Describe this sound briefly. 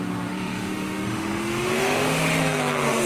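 An SUV's engine revving hard as it spins its wheels through mud and slush.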